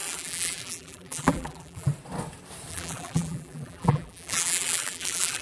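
Paper towels rustling and crinkling as they are handled, with four sharp knocks in the middle, the loudest sounds here.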